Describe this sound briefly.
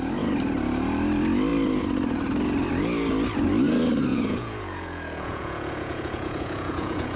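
GasGas EC300 two-stroke single-cylinder dirt bike engine revving under hard off-road riding, its pitch rising and falling constantly with the throttle.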